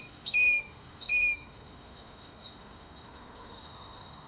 Hambledon Hill View Campsite, Hammoon, Sturminster Newton, UK - Early morning in the field
Faint sound of cars somewhere, plenty of birds, cock crowing and not much else.